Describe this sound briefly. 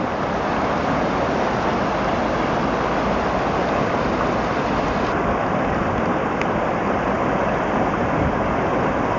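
Steady rushing 'zaa' of a river in flood after torrential rain: a fast, muddy torrent of floodwater pouring along and into the river it joins.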